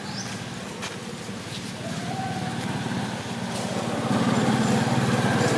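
A motor vehicle's engine running with a low, pulsing sound, growing louder about three and a half seconds in.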